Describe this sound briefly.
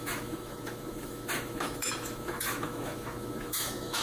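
Irregular small clicks and clinks of metal screws and fixture parts as screws are started by hand into a ceiling fan's light-kit housing.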